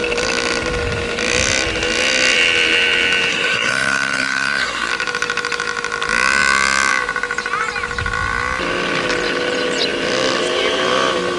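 Small engines of a child's dirt bike and a four-wheeler running, a steady drone whose pitch wavers up and down as the riders work the throttle.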